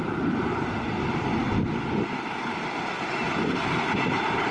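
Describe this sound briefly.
KAI diesel-electric locomotive's air horn sounding the long 'Semboyan 35' signal as it approaches.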